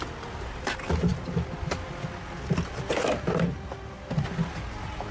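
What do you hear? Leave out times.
A boxed vinyl figure being handled and unpacked: scattered clicks and scrapes of cardboard and plastic packaging.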